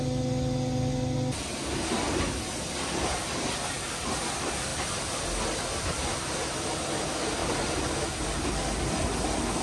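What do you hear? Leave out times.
A milk tanker's pumping machinery hums steadily while drawing milk from a farm bulk tank.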